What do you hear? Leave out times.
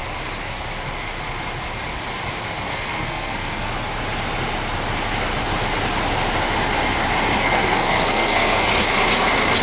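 Track-construction train hauled by a Wiebe diesel locomotive rolling past.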